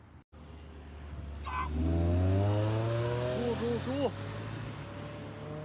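A car engine accelerating close by, its note rising steadily as it pulls away, loudest about one and a half seconds in.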